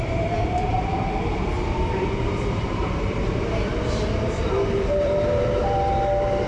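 Downtown Line MRT train pulling away from a station, heard from inside the carriage: a steady low rumble with an electric motor whine that rises in pitch as the train gathers speed, settling into several steady tones near the end.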